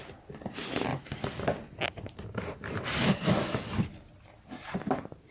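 Cardboard gift box and its paper packaging being handled and opened by hand: irregular rustling and scraping, with a longer scrape about two and a half to three and a half seconds in.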